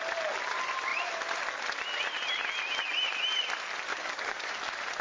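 Audience applauding and cheering at the end of a dance number, with high whoops rising above the clapping about one and a half to three and a half seconds in.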